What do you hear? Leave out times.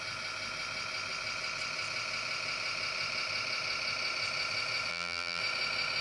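Simulated diesel truck engine from a 1/14-scale Tamiya King Hauler RC truck's sound unit, played through its small speaker.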